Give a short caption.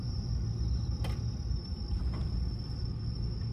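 Steady high-pitched chirring of crickets over the low, constant hum of a stopped electric commuter train standing with its doors open.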